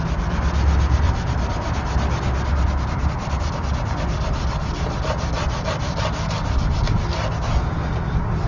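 An oxidation-removal wipe scrubbed back and forth over an oxidized plastic headlight lens: a continuous, fast scratchy rubbing as the wipe grinds against the lens's rough, pitted surface.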